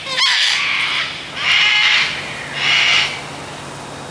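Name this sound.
cockatoo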